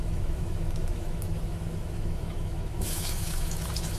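Hot cooking oil with whole spices sizzling faintly in a frying pan. About three seconds in, sliced onions go into the oil and it breaks into a loud, crackling sizzle.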